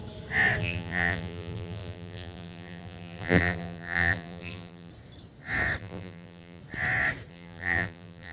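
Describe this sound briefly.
Crows cawing over and over.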